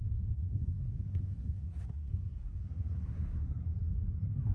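Steady low rumble of road noise inside a moving car.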